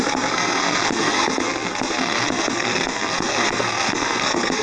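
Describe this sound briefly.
Fireworks going off.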